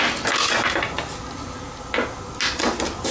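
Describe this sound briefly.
Thin clear plastic transparency sheet crackling in short, irregular bursts as it is bent by hand along a score line and creased.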